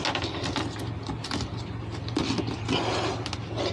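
Irregular clinks, knocks and scrapes of gear being handled aboard a boat, over a steady low hum.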